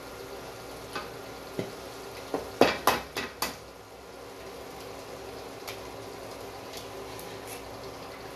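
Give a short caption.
A wooden spatula knocking and scraping against a non-stick wok at irregular intervals.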